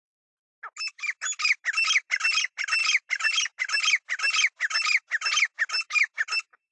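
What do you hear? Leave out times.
Grey francolin (teetar) calling.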